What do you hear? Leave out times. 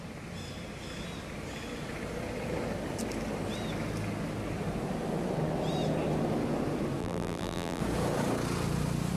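A motor vehicle passing.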